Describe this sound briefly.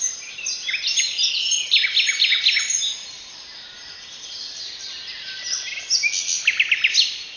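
Dawn chorus of many songbirds, led by a common nightingale singing loud phrases, many built of fast runs of repeated notes, broken by short pauses.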